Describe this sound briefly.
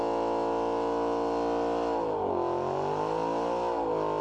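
Ford Mustang GT's 5.0 V8 held at high revs in a burnout, the rear tyres spinning.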